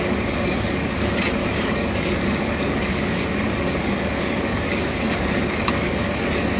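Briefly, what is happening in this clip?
Floating jet aerator running: a steady rush of churning, splashing water from its jet, with a faint steady motor hum beneath it. A few short louder moments stand out against the even noise.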